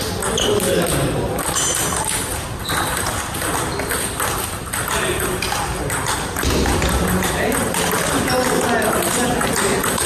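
Table tennis balls clicking off bats and tables in quick, irregular rallies, from this table and others around a large hall, with faint background voices. A heavier thump lands about six and a half seconds in.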